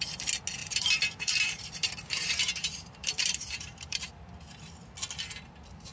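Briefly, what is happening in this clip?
A metal tool scraping and clinking against a thin metal dish, working at burnt motor oil residue in intermittent scratchy strokes with short pauses between.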